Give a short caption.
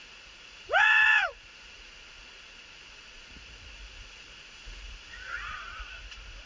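Small forest waterfall splashing steadily into a pool.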